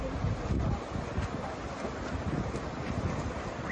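Wind buffeting the microphone in low, gusty rumbles, over a steady hiss of outdoor noise.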